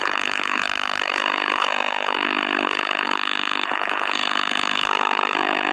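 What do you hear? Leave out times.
Over-the-horizon radar signal heard through a Tecsun PL-450 shortwave receiver's speaker while it is tuned around 10.9 MHz.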